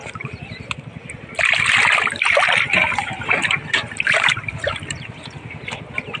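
Shallow floodwater splashing and sloshing as a plastic bottle fish trap is handled in it, with irregular splashes that are loudest from about one and a half to four and a half seconds in.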